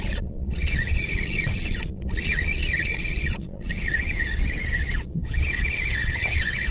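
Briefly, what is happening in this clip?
Spinning reel being cranked under load as a hooked fish is reeled in.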